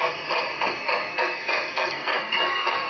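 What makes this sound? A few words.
model train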